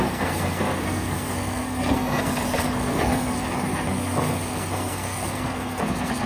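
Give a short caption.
Komatsu PC450LC excavator's six-cylinder diesel engine running steadily under digging load, with scattered knocks and clatter of rock against the bucket and tracks, more frequent in the first part.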